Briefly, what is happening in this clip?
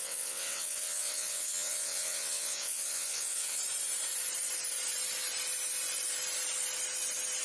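StarQ Q3A 2100 W electric pressure washer running steadily, its motor humming under the loud hiss of a high-pressure water jet blasting a mossy concrete slab.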